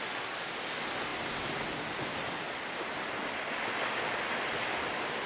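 Sea surf: small waves breaking and washing in, a steady rush with a slight swell about four seconds in.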